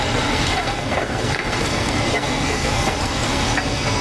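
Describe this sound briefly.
Pan sauce of shallots, cognac, honey and beef stock sizzling and bubbling as it reduces and thickens in a sauté pan over a gas burner, over the steady hum of the kitchen's exhaust hood.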